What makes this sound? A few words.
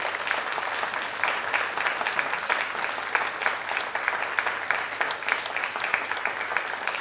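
audience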